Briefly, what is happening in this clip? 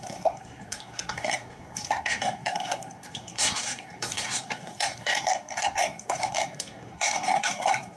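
Metal clinking and scraping as a tin can of corn is emptied into a stainless steel pot of soup: many short, ringing clinks of metal on metal.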